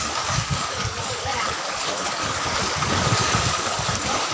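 Sea waves washing against the rocks below a cliff, a steady rushing hiss, with wind buffeting the microphone in low, uneven rumbles.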